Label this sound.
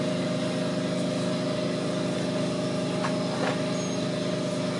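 engine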